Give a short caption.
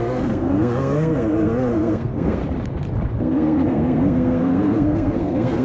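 2017 KTM 250 XC-W single-cylinder two-stroke dirt bike engine, heard from on board while riding. The revs rise and fall over and over as the throttle is opened and chopped.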